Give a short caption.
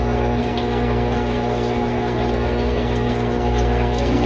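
Steady electric hum of a running water pump with a faint trickle of water, like an aquarium pump or filter running.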